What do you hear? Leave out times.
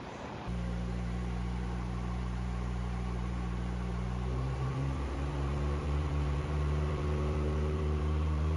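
Turbocharged Toyota 3S-GE BEAMS inline-four in an AE86 making a full-throttle dyno pull.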